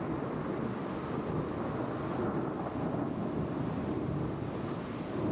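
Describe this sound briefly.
Steady rain with two long rolls of thunder, heard through a camera's built-in microphone.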